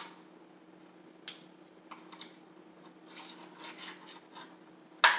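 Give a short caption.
Light clicks and taps of a window-blind valance knocking against the blind's headrail as it is fitted.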